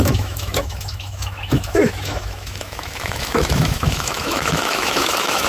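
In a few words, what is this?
rain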